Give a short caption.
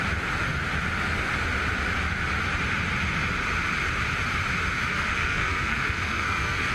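Steady rushing noise with a low rumble underneath, level and unchanging, like a constant drone or wind.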